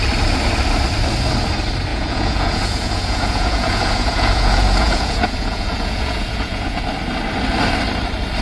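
Firework pencil burning with a steady hiss as it throws out coloured sparks, over a low rumble.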